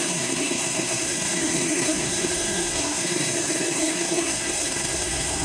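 Cordless drill running at a steady speed, drilling out a pilot hole in a car's metal trunk lid with a bigger bit. The bit makes little headway, and the owner thinks he may need a different kind of drill.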